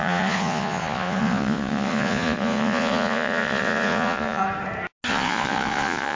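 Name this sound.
drift car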